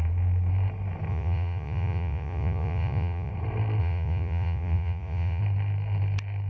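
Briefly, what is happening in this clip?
Small boat's motor running hard as the boat pushes through marsh grass. Its note holds steady.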